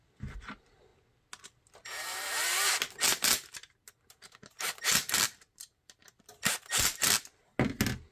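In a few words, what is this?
power driver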